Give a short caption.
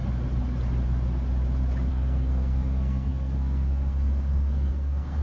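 Car driving through flood water, heard from inside the cabin: a steady low rumble of engine and tyres pushing through the water.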